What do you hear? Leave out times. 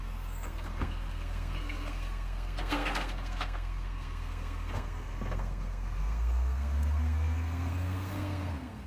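Diesel engine of a side-loading recycling truck running while its arm works the kerbside bins.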